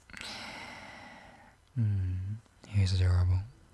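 A man's voice without words: a long breathy exhale that fades away, then two low hummed "mm" sounds, the second louder.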